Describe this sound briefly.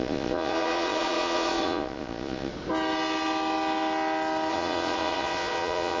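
BNSF freight locomotive's air horn sounding four blasts, long, long, short, long: the standard grade-crossing signal.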